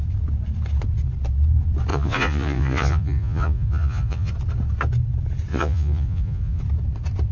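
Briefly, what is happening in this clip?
Hands handling a cardboard earbud box and its contents: scattered light clicks, taps and rustles as the box flap is opened and the plastic earbuds and charging case are lifted from the foam tray.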